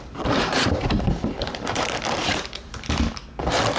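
Plastic shrink wrap and foil card packs of a Panini Prizm basketball hobby box crinkling and rustling as the box is unwrapped and opened by hand, in irregular crackles.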